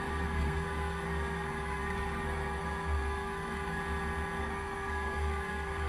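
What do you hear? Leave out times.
Multirotor drone's motors and propellers whining steadily, heard through the camera on board, with a flickering wind rumble on the microphone underneath.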